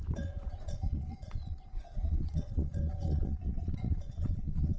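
Bells on a flock of sheep and goats on the move, clanking and ringing irregularly over a deep rumbling noise.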